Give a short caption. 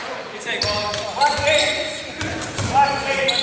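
Basketball being played on a hardwood gym floor: the ball bouncing, sneakers squeaking and voices calling out, echoing in the hall.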